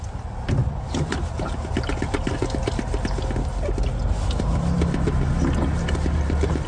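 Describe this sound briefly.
Water running from the spigot of a plastic water jug into a collapsible sink as grapes are rinsed by hand.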